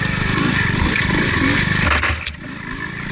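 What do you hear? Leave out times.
Dirt bike engine revving up and down with the throttle, its pitch rising and falling continually, with sharp knocks and rattles now and then.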